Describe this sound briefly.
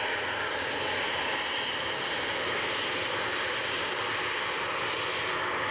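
Airbus A319 airliner's twin jet engines running at taxi power as it taxis past: a steady jet whine over a rumble.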